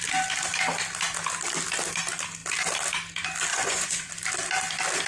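Thin plastic film of individually wrapped processed cheese slices crinkling as it is peeled open by hand, a run of quick, irregular rustles.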